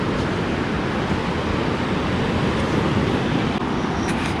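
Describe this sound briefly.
Ocean surf washing onto a sandy beach.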